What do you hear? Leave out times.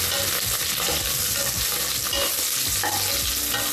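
Sliced onions sizzling in hot oil in a pressure cooker as they start to sauté. A wooden spatula stirs them, scraping and knocking against the pot several times.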